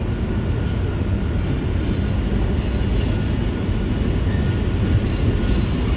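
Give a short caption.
Loaded container wagons of a departing freight train rolling past, a steady low rumble with wheels clicking rhythmically over the rail joints, growing slowly louder as the train picks up speed.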